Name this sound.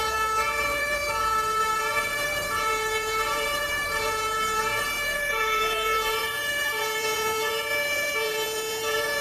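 siren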